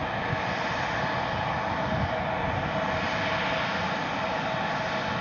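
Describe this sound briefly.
Embraer 175 jet's twin turbofan engines (GE CF34-8E) running at taxi power while the airliner taxis and turns. They make a steady whine of several held tones over a rushing hiss.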